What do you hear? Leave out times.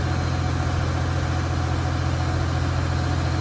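Riverboat's engine running steadily while under way, a loud, even, deep drone.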